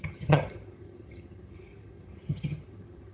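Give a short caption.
Kitchen handling sounds from sprinkling onion powder over raw turkey wings in a pan: about ten irregular knocks and clatters from the shaker and dish.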